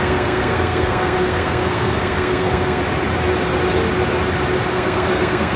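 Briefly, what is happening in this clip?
Steady background hum of a supermarket shop floor, with a constant droning tone running through it and a few faint clicks.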